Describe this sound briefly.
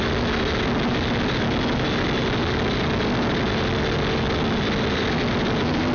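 Small camera drone's propellers and motors running in flight, heard loud and close through the drone's own onboard camera: a steady buzzing whine whose pitch wavers up and down.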